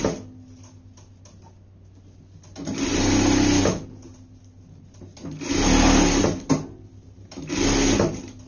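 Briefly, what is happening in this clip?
Industrial sewing machine stitching a long seam down a strip of fabric in short runs.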